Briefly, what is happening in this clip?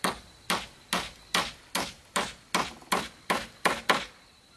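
Hammer driving nails into a wooden beam.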